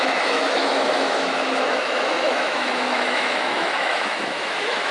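Jet ski engine running at speed with a steady droning hum, under a constant rushing noise of sea and wind.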